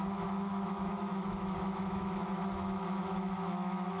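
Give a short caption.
DJI Phantom quadcopter's motors and propellers spinning, a loud steady buzzing whine heard from right beneath the rotors, with several close tones that waver slightly against each other.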